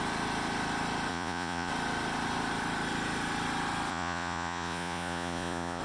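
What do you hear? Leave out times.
Kawasaki FC420V single-cylinder engine of a 1996 John Deere LX176 lawn tractor running steadily, not surging or sputtering, though it had sat for years on old gas without its carburettor cleaned.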